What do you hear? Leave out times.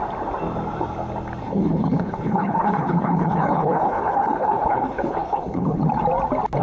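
Scuba diver's regulator breathing heard underwater.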